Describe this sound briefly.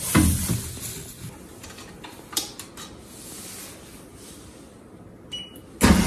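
Thumps and knocks from handling a coin-operated AQUA sneaker washer.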